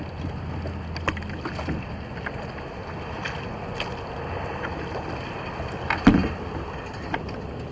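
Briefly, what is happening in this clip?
Water splashing and lapping against a kayak hull as a large red drum is held in the water alongside, with scattered knocks on the hull.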